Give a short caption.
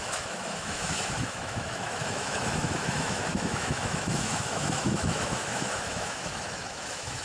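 Asian elephants wading and splashing through pond water, a steady churning wash of water. Wind buffets the microphone underneath with an uneven low rumble.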